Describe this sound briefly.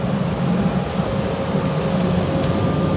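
Fire engine running steadily.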